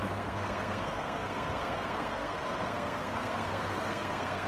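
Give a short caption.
River current flowing past the bank, a steady even rush of moving water.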